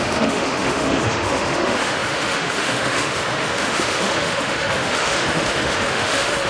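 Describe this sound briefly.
Disc roller screen running under load: stones and mud tumbling and rattling over the rotating disc shafts in a dense, continuous clatter, with a faint steady tone underneath.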